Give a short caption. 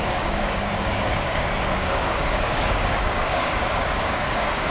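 Steady traffic noise from cars on the adjacent multi-lane road, heard from a moving bicycle, with wind rumbling on the microphone.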